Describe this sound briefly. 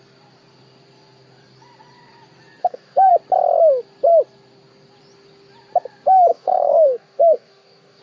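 Spotted dove cooing its repeated call.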